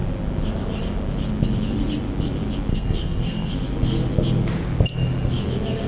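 Marker pen writing on a whiteboard: a run of short, scratchy high squeaks, one with each stroke. About five seconds in comes a sharp tap, then a steady high squeak lasting about a second.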